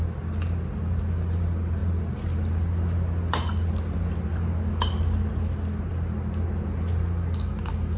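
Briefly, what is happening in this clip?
A metal spoon clinking and scraping against a plate of fried rice while eating, a few separate clinks with three sharp ones, over a steady low hum.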